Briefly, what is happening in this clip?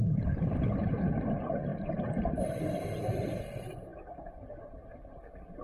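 A scuba diver breathing through a regulator, heard underwater, for about four breath cycles.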